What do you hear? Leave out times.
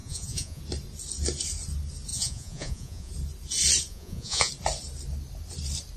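Light clicks, taps and brief rubbing of small plastic toy pieces being handled and set down on a tabletop, over a low hum.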